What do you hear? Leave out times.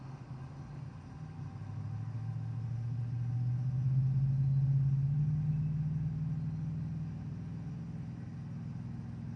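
Road traffic heard from inside a moving car.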